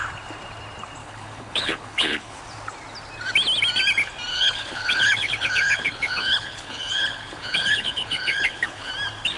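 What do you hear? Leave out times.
Bald eagle calling.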